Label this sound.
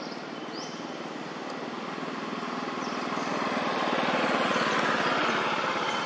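road traffic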